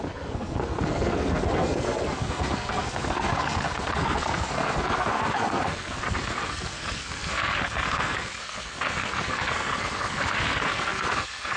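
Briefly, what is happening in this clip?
Tropical-storm wind and driving rain, the gusts buffeting the microphone.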